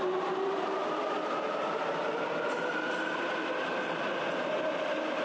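Shanghai Metro Line 1 01A01-series subway train pulling out of the station past the platform. A steady rumble of wheels runs under a whine that rises slowly in pitch as the train speeds up.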